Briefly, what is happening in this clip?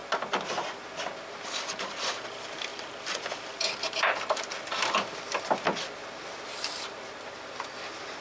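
Irregular light clicks and knocks, with a few louder knocks scattered through.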